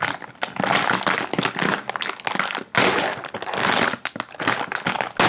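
Cotton Candy Oreo cookie packet crinkling and rustling as it is handled and opened, with a few sharper crackles.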